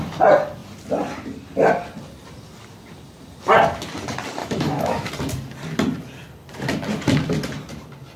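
Dogs play-fighting, barking and vocalising in short bursts: three quick ones in the first two seconds, a loud one about four seconds in, then a busier run of them that dies away near the end.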